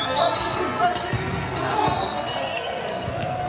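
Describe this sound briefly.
Echoing sports hall during a volleyball match: sneakers squeak briefly on the court floor again and again, balls thud, and players' and spectators' voices call out over the hall's reverberation.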